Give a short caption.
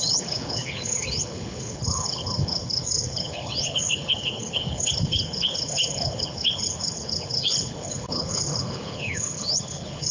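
Forest insects chirping in long, evenly pulsed trains over a constant high-pitched whine, with birds giving short falling chirps here and there.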